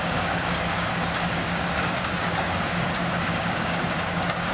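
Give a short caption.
GIPO R131C tracked mobile crusher running under load, crushing rubble: a steady, loud mix of diesel engine hum and crushing noise.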